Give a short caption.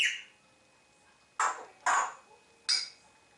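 African grey parrot calling in its cage.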